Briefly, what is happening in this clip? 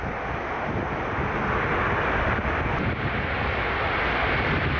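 Jet engines of a Boeing 747-400F freighter running as it rolls out on the runway after landing. There is a steady, loud roar with a high whine that climbs slightly.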